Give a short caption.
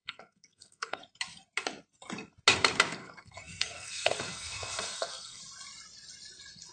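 A spoon knocking and scraping against a cooking pan as okra and meat are stirred together.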